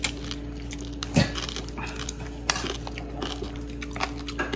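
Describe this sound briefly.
Close-up eating sounds: a man sucking in and chewing thin noodles, with scattered sharp clicks and wet mouth noises, over a steady low hum.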